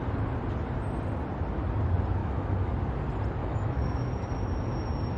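Steady ambient background noise, a low rumble under an even hiss, like distant traffic.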